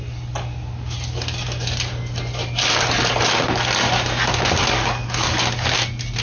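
Cardboard mailer being torn and pulled open by hand: quiet at first with one small click, then uneven rustling and tearing of card and paper from about halfway through.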